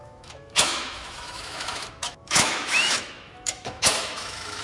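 Cordless drill with a socket extension backing out the radiator support's 12 mm bolts, in three short bursts that each start suddenly and die away over about a second.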